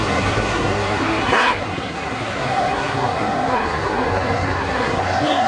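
Road traffic with a lorry driving past, and a short horn toot just under one and a half seconds in. After it comes a steady traffic rumble with a faint steady tone held under it.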